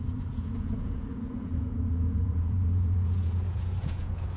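An engine idling steadily: a low, even hum. A brief rush of noise comes about two and a half seconds in.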